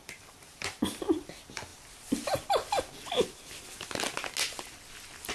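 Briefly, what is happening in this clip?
A toddler's soft wordless vocal sounds.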